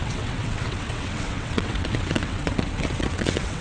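Rain falling, with many irregular raindrop taps that come thicker after about two seconds, over a low steady rumble.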